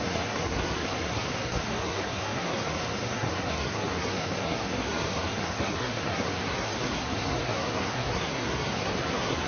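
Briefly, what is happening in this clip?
Class 6 whitewater rapids of the Niagara River rushing steadily: a loud, even wash of churning water.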